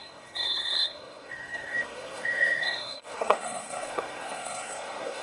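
Traffic agent's whistle blown in several short, shrill blasts about half a second each. After a cut come street noise and a few sharp knocks.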